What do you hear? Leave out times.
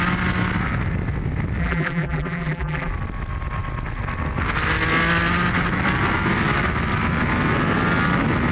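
Yamaha MT-10's crossplane inline-four engine and wind rush on a circuit lap.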